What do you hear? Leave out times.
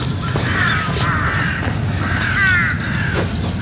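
Wild birds calling repeatedly outdoors, short arched notes coming in quick clusters of two or three. A steady low rumble of wind on the microphone lies underneath.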